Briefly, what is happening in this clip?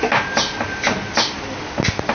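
Crayon scratching on paper in short, quick, irregular strokes during colouring, with a few light taps.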